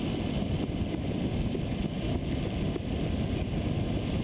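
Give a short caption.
Steady, loud rush of wind and road noise on a camera mounted outside a moving vehicle driving at road speed, a dense low rumble with no clear engine note.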